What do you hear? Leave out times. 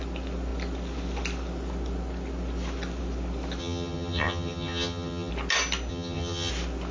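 Close-miked chewing of sauced sausage: soft wet mouth sounds and scattered small clicks.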